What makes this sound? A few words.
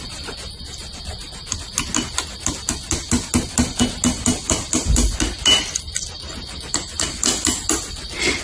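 hammer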